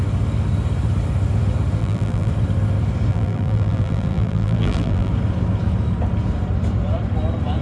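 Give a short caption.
General Electric AGE-30 diesel-electric locomotive engine working as the train pulls away, a deep, steady chugging.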